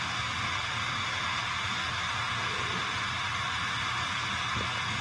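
Pocket jet-torch lighter burning with a steady hiss while its flame heats a twisted wire joint to melt solder.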